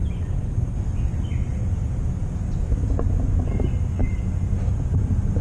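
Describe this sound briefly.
Woodland ambience.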